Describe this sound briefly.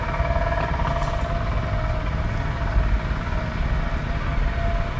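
Wind rumbling on the microphone, with a steady faint hum and a few light knocks as the wooden hive cover is lifted off.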